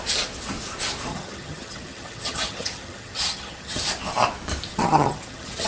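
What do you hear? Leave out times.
A small dog and a ferret play-fighting on a couch: scuffling and scratching on the cushions with the dog's short growls and breaths.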